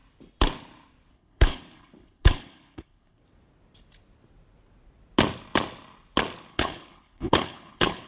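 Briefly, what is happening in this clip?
Pistol shots during a practical shooting stage. Thirteen shots in all.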